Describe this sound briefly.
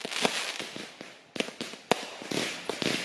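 Aerial fireworks finale.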